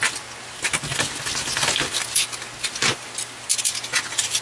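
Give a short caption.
Irregular sharp metallic clicks and snaps as spot-welded nickel tabs are pried and broken off the ends of 18650 lithium-ion cells, with scattered clinks of cells and the plastic cell holder being handled.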